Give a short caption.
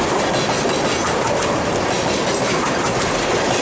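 Iowa Northern freight train's tank cars rolling past close by: a loud, steady noise of steel wheels running on the rails.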